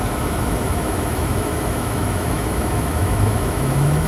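Steady low hum and hiss of workbench equipment running, with a faint constant high whine. A short low hum swells briefly near the end.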